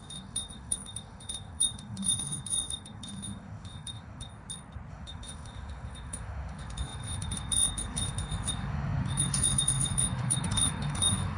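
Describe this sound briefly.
Small metal-rod wind chime clinking and ringing at two high, bright pitches in irregular flurries, with the rods knocked about by a bulldog puppy's head and mouth.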